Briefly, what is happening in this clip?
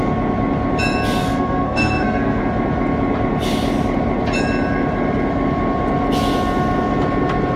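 EMD GP7 diesel-electric locomotive idling steadily, its 16-cylinder 567 engine giving a constant hum with a steady higher tone.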